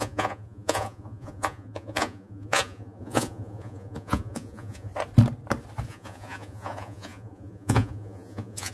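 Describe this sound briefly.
Plastic stationery (a ruler, markers, erasers) being handled and set into a hard plastic pencil box: a string of sharp clicks and taps.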